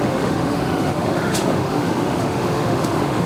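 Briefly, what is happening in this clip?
Steady cabin noise inside a Boeing 777-300ER in flight: a deep, even rushing of air over the fuselage mixed with the jet engines.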